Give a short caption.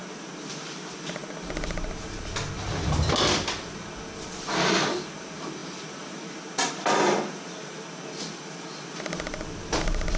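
Kitchen handling sounds: scattered clicks, knocks and clatters of utensils, a cutting board, pots and cupboard doors.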